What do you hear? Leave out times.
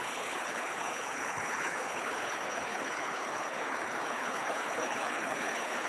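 Distant small waterfall: a steady hiss of falling water that grows gradually louder as it is approached.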